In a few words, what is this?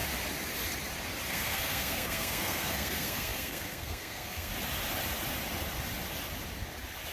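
lake waves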